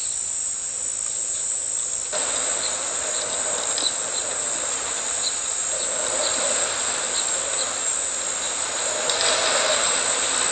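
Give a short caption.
Steady high-pitched drone of insects shrilling in dry bush.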